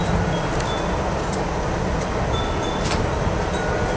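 Distant freight train cars rolling past: a steady low rumble with a few faint clicks.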